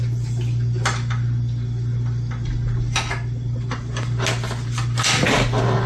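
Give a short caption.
Scattered clicks, taps and knocks of a screwdriver, screw and small metal bracket being worked inside a desktop computer case, over a steady low hum.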